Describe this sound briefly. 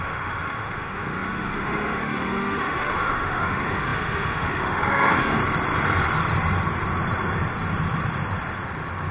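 Yamaha Mio i 125 scooter's small single-cylinder engine running under way in slow city traffic, mixed with steady road and wind noise and the engines of cars, trucks and other motorcycles around it. The sound rises and falls a little with no sharp breaks.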